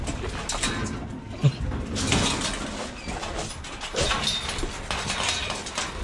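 Clanks and rattles of a metal kennel cage being handled while hunting dogs are let out, with a couple of brief low dog vocalizations.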